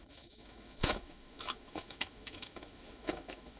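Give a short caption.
Plastic clicks and handling noise of a laptop chiclet keyboard being pushed out of its plastic top case.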